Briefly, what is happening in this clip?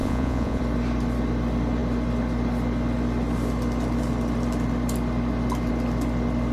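Steady room hum.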